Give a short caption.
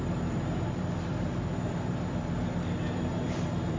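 GVB passenger ferry's engine running steadily under way, an even low drone with a steady hum, heard from inside the passenger cabin.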